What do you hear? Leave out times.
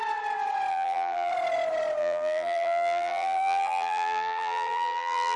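Civil-defence air-raid siren sounding a slow rising-and-falling wail, loud and steady in level.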